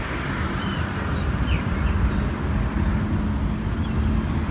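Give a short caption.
Small birds chirping now and then over a steady low rumble and hum.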